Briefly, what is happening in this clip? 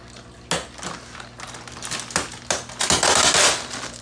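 Clear plastic air-column cushion packaging crinkling and rustling as it is handled and pulled open, in irregular bursts.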